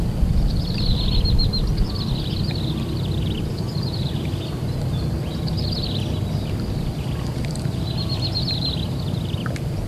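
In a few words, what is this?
mud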